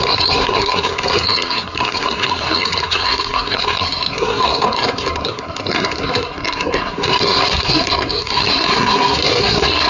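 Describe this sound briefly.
Small off-road vehicle's engine running along a dirt trail, mixed with a steady rushing noise of movement.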